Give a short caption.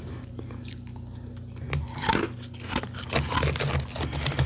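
Close-up crunching and chewing of refrozen powdery ice, in many irregular crisp bites.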